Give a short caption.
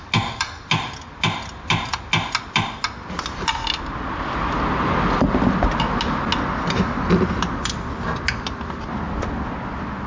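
Metal hand tools and small parts clinking and clicking as they are handled during work on the transmission, in many irregular strikes.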